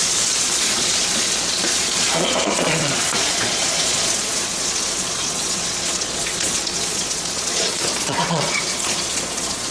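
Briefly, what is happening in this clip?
Ground meat sizzling steadily in a frying pan on a gas burner while it is stirred with a plastic spatula.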